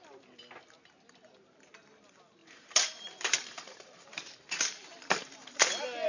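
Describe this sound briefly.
Steel swords clashing against each other and against plate armour in a medieval armoured duel. The blows come in three rapid flurries of sharp metallic clanks, with pauses between them.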